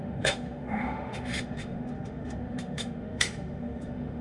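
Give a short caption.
Steady low hum.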